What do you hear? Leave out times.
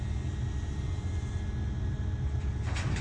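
Heavy diesel engines of a Sany SY335 excavator and a Mercedes-Benz Arocs tipper truck running with a steady deep rumble.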